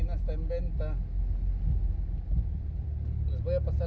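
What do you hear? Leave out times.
Car driving along cobblestone streets.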